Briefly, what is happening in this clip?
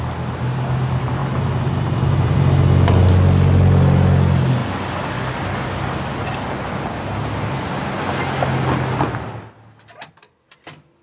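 City street traffic: motor vehicles running and passing.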